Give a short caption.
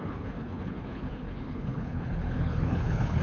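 Road traffic on a busy main road: cars passing one after another in repeated swells.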